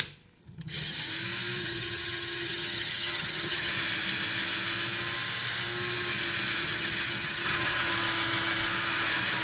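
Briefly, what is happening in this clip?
Cordless drill drilling out the rivet on the baseplate of a die-cast Corgi toy car. After a short burst.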